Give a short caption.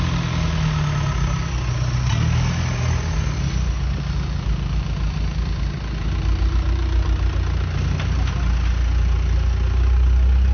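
Engine and exhaust of a lowered MPV running as it rolls slowly past at low speed.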